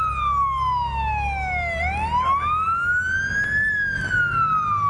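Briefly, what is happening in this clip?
Fire engine siren wailing.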